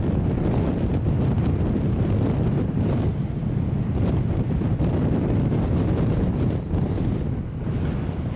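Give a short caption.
Wind buffeting the microphone on an open chairlift ride, a steady low rumble.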